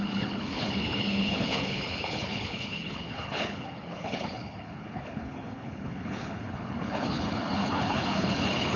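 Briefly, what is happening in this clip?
Pakistan Railways passenger coaches rolling past with a steady running and rail-joint clatter.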